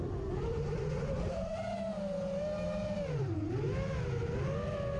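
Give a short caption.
Electric motors and propellers of an Emax Hawk 5 FPV racing quadcopter whining, the pitch rising and falling repeatedly with the throttle over a rough low buzz.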